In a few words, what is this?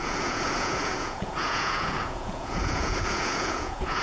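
breathing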